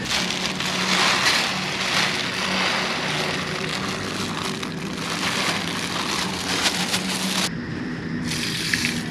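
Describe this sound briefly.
Clinks and clatter of camp cookware being handled.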